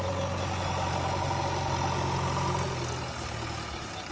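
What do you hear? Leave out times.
JCB backhoe loader's diesel engine running under load, louder for stretches as it drives and works the loaded bucket.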